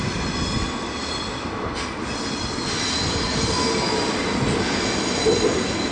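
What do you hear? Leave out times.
ICE train's wheels squealing on the curves and points of the station tracks: several high squealing tones that come and go over a steady low rumble of rolling wheels.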